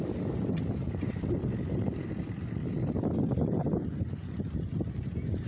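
Steady low rumbling noise from riding a bicycle along a park path: wind on the microphone mixed with the rumble and rattle of the moving bike.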